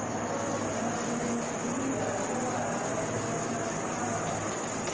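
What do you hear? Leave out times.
Steady high-pitched insect trill, unbroken throughout, over a faint low hum.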